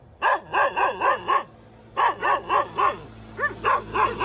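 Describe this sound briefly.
Dog barking in quick bursts of several barks each, with short pauses between the bursts.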